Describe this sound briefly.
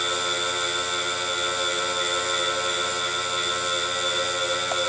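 High-speed cutter in a rose engine's drilling frame spinning and cutting a thread into a white plastic tube.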